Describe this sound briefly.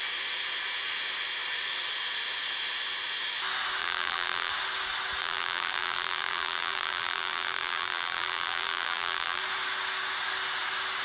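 Dremel 3000 rotary tool spinning at high speed with a small bit, drilling toe holes into a tupelo-wood bird carving. Its steady high whine jumps to a new pitch a few times.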